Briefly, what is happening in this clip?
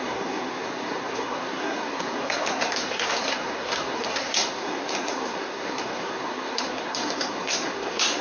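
Plastic double-CD jewel case, its clip already broken, clicking and clattering in the hands over a steady low room hum.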